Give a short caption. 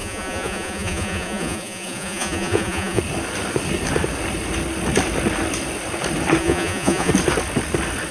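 Mountain bike ridden over a rough dirt trail: steady tyre and rolling noise with a run of sharp knocks and rattles as the bike goes over bumps.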